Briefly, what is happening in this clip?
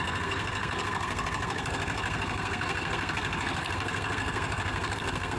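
Swaraj 735 FE tractor's three-cylinder diesel engine running steadily while hitched to a heavily loaded sand trolley, the load heavy enough to lift the tractor's front wheels.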